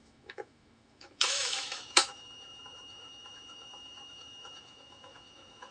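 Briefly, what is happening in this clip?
Ryobi CCG1801MHG 18V cordless caulking gun's electric motor running with a steady whine as it drives the rack to push out a bead of sealant.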